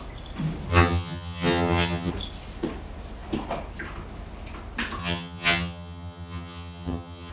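A run of knocks and thumps, the loudest two about one and two seconds in, followed by lighter clicks and scrapes: cats moving about behind a window curtain.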